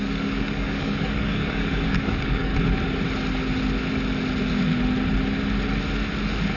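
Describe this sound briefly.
Ski-Doo snowmobile with a Rotax 1200 4-TEC four-stroke three-cylinder engine running at a steady cruising pitch over the rush of wind and snow.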